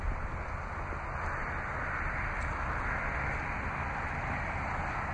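Steady outdoor background noise: a low rumble and hum under an even hiss, unchanging and without distinct events.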